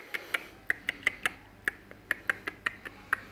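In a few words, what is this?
kissing sounds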